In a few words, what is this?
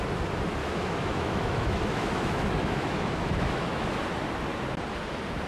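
ocean waves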